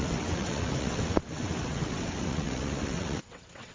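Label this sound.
water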